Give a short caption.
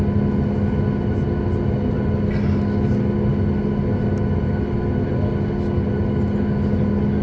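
Steady cabin noise of a Boeing 737 MAX 8 standing still with its CFM LEAP-1B engines at idle: an even rumble with several steady hums.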